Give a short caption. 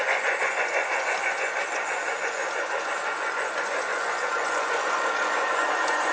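Garden-scale model trains passing.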